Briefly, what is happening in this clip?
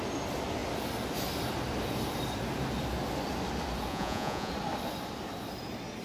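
São Paulo Metro Line 1 train running through the station: a steady rumble of wheels on rails with a faint high whine.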